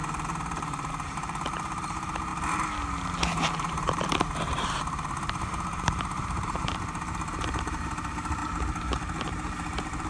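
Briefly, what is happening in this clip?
Ski-Doo Summit 800 snowmobile's two-stroke engine running steadily under load as it climbs a snow slope. Its drone shifts slowly in pitch and is fairly faint, with scattered clicks.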